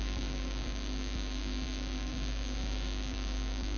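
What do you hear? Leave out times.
Steady electrical hum with an even hiss behind it, unchanging throughout: the recording's own background noise.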